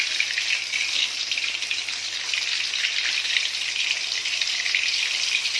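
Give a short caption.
Battered banana fritters (pisang goreng) sizzling steadily in hot oil in a wok while a metal spatula turns them over.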